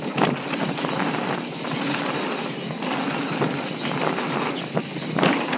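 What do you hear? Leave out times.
Specialized Enduro mountain bike rolling fast downhill on a dirt and gravel trail: steady tyre noise over the dirt with constant small rattles and knocks from the bike over the rough ground.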